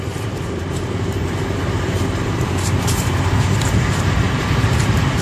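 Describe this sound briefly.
A vehicle engine rumbling and growing steadily louder.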